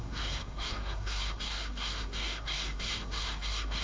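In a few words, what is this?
marker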